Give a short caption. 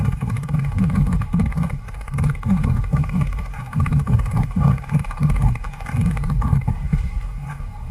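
Wind buffeting the microphone aboard a sailboat under sail, with water rushing along the hull.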